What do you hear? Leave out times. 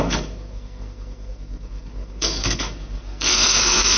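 Pneumatic film clamp-and-cut mechanism of an automatic pallet wrapping machine: a few sharp clicks and knocks as the clamp arm and cylinders move.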